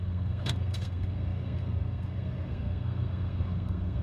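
Chevrolet one-ton diesel dually truck's engine running with a steady low drone, heard from inside the cab as the truck pushes against the back of a semi trailer. Two faint clicks come about a second in.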